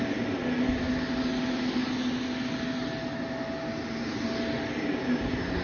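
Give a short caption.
Shark upright vacuum cleaner running steadily while it is pushed over a shag rug: a constant motor whine over airflow noise.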